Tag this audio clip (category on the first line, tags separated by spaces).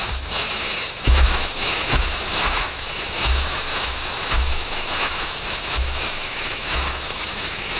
Sound effects > Objects / House appliances
bag Blue-brand Blue-Snowball element foley movement plastic tumble wind